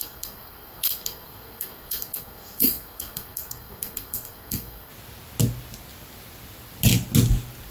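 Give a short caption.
Small coated magnetic balls clicking as a strand of them is snapped onto a cylinder of balls: many quick, irregular clicks.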